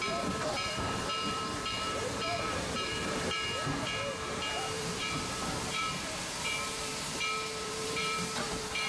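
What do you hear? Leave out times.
Western Maryland 734, a 1916 Baldwin 2-8-0 steam locomotive, hissing steam while it stands.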